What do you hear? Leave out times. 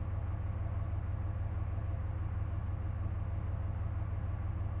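Diesel pickup engine idling steadily at about 740 rpm, a low even rumble heard from inside the cab.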